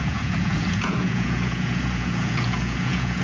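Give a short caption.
Heavy-equipment diesel engine running steadily, its pitch dipping a few times.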